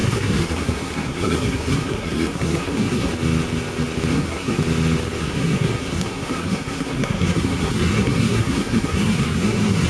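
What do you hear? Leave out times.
Boat's outboard motor running steadily at speed while towing a tube.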